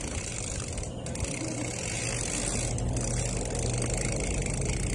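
Bicycle freewheel hub ticking rapidly as the bike coasts, over steady rolling noise.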